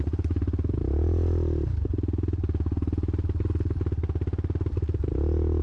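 Single-cylinder four-stroke trail bike engine chugging at low revs on a steep, rocky uphill climb. The revs rise twice with short bursts of throttle, about a second in and again near the end.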